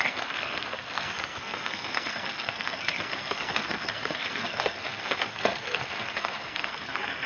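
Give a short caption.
Steady rain falling in the forest at night, an even hiss with scattered patter and drips on leaves.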